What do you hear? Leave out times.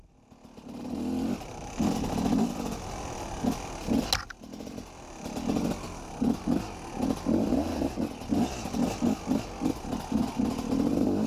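KTM 250 EXC two-stroke enduro motorcycle engine being ridden off-road.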